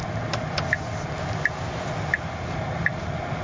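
Interior of a moving Tesla Cybertruck: steady low road and tyre rumble with no engine note, and the turn-signal indicator ticking evenly about every three-quarters of a second as the truck turns.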